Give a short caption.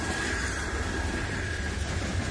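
Freight train rolling past: a steady, loud rumble of railcar wheels on the rails, with faint wheel squeals that come and go.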